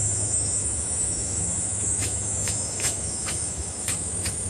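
Ferrocerium rod being struck with a striker to throw sparks: a run of short, sharp scrapes, two or three a second, starting about two seconds in.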